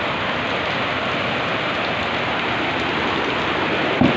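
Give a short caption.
Rain falling steadily on paving and puddles, an even hiss.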